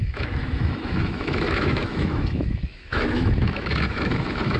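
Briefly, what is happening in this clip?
Mountain bike riding fast down a dirt trail: steady rumble of tyres on dirt and rattle of the bike mixed with wind buffeting the microphone.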